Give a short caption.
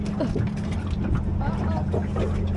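Wind buffeting the microphone aboard a small boat, over a steady low hum, with scattered light knocks.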